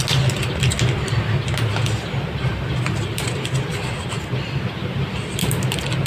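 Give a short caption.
Small clear plastic case of a Faber-Castell kneadable eraser being handled and opened: scattered sharp plastic clicks and taps.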